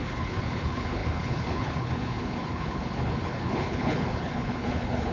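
SRT Red Line electric commuter trains (Hitachi AT100 units) moving through the station: a steady rumble of wheels on rail with a low motor hum, as one train pulls out and another comes in toward the platform.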